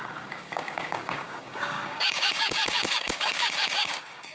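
Airsoft gunfire: a few single sharp cracks about a second in, then a rapid string of about a dozen shots, roughly six a second, for about two seconds before it stops.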